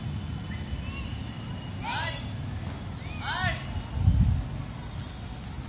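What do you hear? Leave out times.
Distant voices calling out in short shouts, some of them children's, over a steady low rumble.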